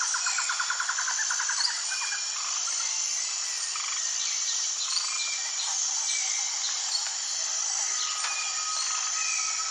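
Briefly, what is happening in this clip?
Outdoor chorus of many birds chirping and calling over a steady, pulsing high insect drone, with rapid rattling trills a few times.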